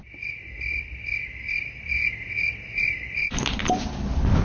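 Crickets chirping: a steady high pulsing trill about two and a half times a second, starting suddenly and cutting off sharply about three and a half seconds in. A brief scratchy, rustling noise follows near the end.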